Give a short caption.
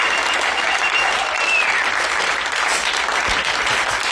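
Audience applauding after a tune ends.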